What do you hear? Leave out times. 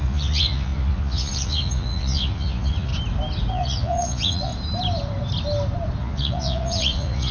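Small birds chirping, with many short, high, falling calls overlapping.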